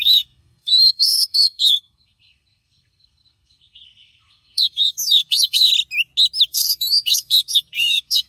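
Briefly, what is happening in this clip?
Male oriental magpie-robin singing.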